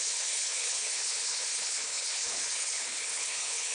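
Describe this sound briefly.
Beef stock hitting a hot Dutch oven of frying bacon and butter, hissing and sizzling loudly as it flashes to steam.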